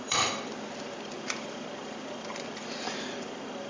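An egg rapped once against a hard edge: a sharp knock with a short ringing tail about a third of a second in. Faint small clicks of the shell follow near the end as it is opened over the skillet.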